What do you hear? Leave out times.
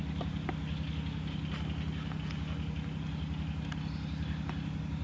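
A motor running steadily, a constant low hum with a faint regular pulse, with occasional light clicks and rustles.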